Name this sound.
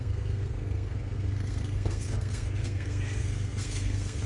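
screwdriver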